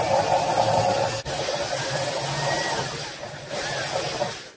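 Drill spinning a rotary rasp at low speed, grinding resin and gelcoat buildup off the edge of a fiberglass hull layup along its masking-tape boundary. It checks briefly about one and a half seconds in and stops just before the end.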